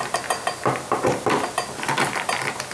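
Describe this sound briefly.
Hex driver loosening the screws of a stepper motor's 3D-printed mount: small metallic clicks and ticks at uneven intervals as the tool seats in and turns the screw heads.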